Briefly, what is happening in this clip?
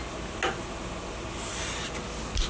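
CyberPower OR500LCDRM1U rackmount UPS beeping as its power button is held.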